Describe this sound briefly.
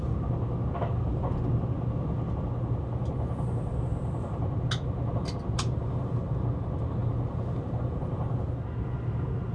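Seibu 001 series Laview limited express train running at speed, heard inside the passenger cabin as a steady rumble and low hum.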